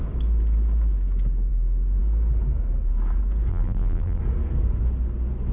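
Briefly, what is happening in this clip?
Off-road vehicle's engine running at low speed as it crawls along a rough dirt trail: a steady low rumble.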